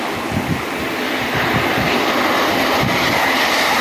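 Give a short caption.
A train passes through a closed level crossing.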